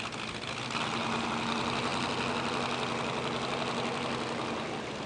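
Boat engine running, with a steady hum that sets in about half a second in and fades near the end.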